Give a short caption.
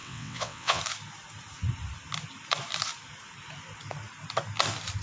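Chef's knife chopping an onion on a cutting board.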